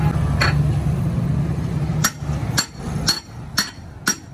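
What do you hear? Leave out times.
Hand hammer tapping a piston down into a cylinder bore of a cast-iron six-cylinder diesel engine block.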